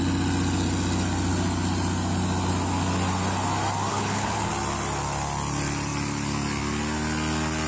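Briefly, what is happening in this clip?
Cessna 188 agricultural spray plane's piston engine and propeller running at low taxi power as the plane taxis up close.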